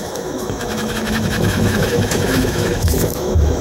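Wax crayon scribbling on paper, a faint scratchy rubbing with a few soft knocks, as a small swatch box is coloured in.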